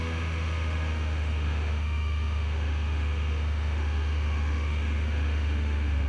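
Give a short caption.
Paramotor engine and propeller running under power, the pitch wavering slightly.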